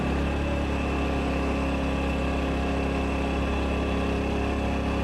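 Moped engine running steadily while the rider waits, a low even hum that steps up at the start and holds level.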